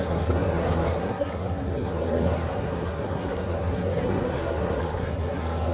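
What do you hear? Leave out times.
Ferry engine running with a steady low drone, under a constant rush of wake water and wind.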